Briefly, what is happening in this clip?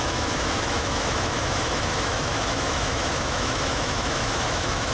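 Small waterfall splashing over rocks into a shallow stream, a steady rush of water.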